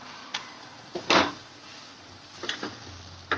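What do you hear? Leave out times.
A wooden spatula knocking against a nonstick kadai while stirring and mashing potato masala: a string of irregular sharp taps.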